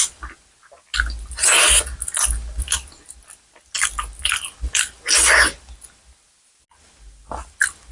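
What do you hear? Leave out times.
Close-up mouth sounds of a person eating khichuri by hand: wet chewing and lip smacks in irregular bursts, with short pauses between mouthfuls.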